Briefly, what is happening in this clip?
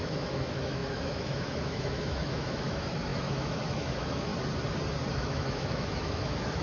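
Plastic hose extrusion line running: a steady hiss and low hum of its motors.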